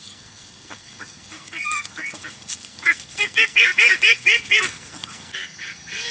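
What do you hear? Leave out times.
A flock of white domestic ducks quacking over and over.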